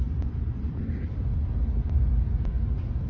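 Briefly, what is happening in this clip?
Steady low rumble with faint clicks at roughly even spacing.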